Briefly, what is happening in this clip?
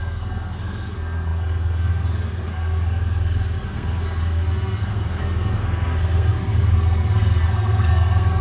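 Freight train led by a Canadian Pacific GE ES44AC diesel locomotive approaching and passing.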